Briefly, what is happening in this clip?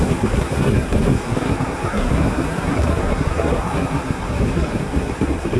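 Honda Africa Twin CRF1000L on the move: wind buffeting the action camera's microphone, mixed with the parallel-twin engine running, steady throughout.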